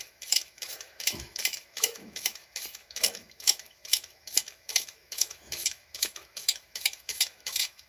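Ear irrigator pulsing a water stream into an ear canal, making even, sharp ticks at about four a second, with water spattering into a basin held under the ear.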